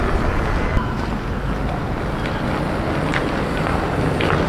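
Fat-tyre electric bike riding by on a wet road: a steady low rumble of tyres and wind, with a few light clicks near the end.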